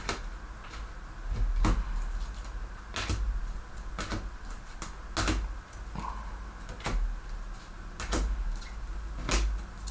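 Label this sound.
card handling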